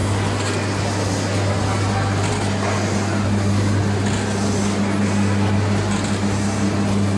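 Coin-operated kiddie-ride helicopter running, its motor giving a steady low hum; a higher note in the hum grows stronger about halfway through.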